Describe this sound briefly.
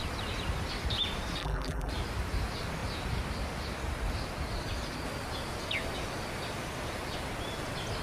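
Forest ambience: small birds chirping now and then with short, high calls, two of them longer falling calls, over a steady hiss and a low rumble.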